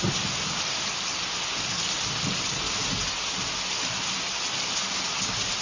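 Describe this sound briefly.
Steady rain falling, an even hiss.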